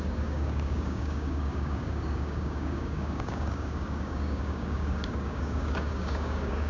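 Steady low hum inside a yacht's saloon. A few faint clicks about five and a half seconds in as a wooden sideboard lid is lifted.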